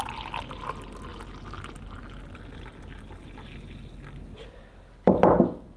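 Coffee poured from a stainless vacuum flask into ceramic mugs, a liquid stream splashing into the cups for the first few seconds. About five seconds in comes a short, louder thump.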